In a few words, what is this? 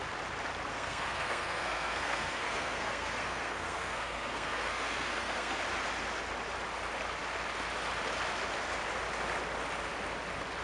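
waves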